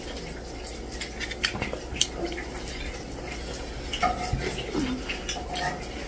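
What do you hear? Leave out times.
Soft, scattered clicks and small mouth sounds of someone eating with her fingers from a plate, over a low steady room hum, with faint voices in the background.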